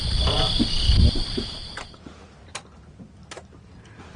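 Steady high-pitched chirring of night insects, with a door creaking and low thumps of steps in the first second or so; it cuts off suddenly about two seconds in, leaving a quiet room with two light clicks.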